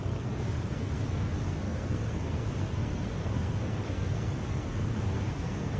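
Steady, even rush of a FlowRider wave simulator: a fast sheet of pumped water racing up the padded slope and breaking into white spray.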